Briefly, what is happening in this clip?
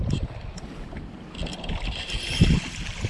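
Wind buffeting the microphone and choppy waves slapping against a fishing boat's hull.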